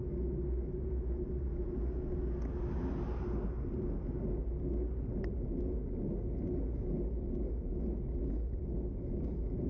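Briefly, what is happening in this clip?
Loud wind rumble on the microphone of a moving bicycle, with a steady hum underneath. Cars pass several times as rising and fading whooshes.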